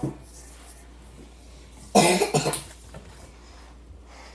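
A short burst of coughing about two seconds in, a few quick coughs run together.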